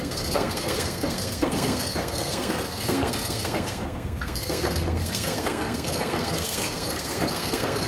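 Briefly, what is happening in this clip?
Trailer-mounted Airman screw air compressor rolled by hand on its wheels: a continuous rumbling, rattling clatter with many small clicks over a low hum.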